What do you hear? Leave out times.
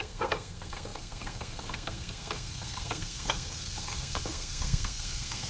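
Dairy concentrate feed pellets pouring from a silo outlet chute into a metal bin. Scattered clicks and ticks come first.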